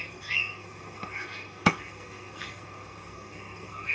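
Cooking oil glugging out of a bottle as it is poured into a food processor's feed tube: a few short squeaky gurgles, with a single sharp click about two seconds in, over a low steady hum.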